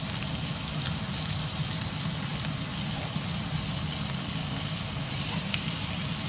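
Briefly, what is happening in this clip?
Pork belly pieces with garlic and onion frying in oil in a pan: a steady sizzle, with a few light clicks of a spatula moving the meat. A low steady hum runs underneath.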